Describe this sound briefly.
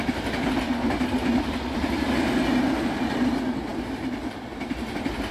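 Indian express train hauled by an electric locomotive passing at high speed.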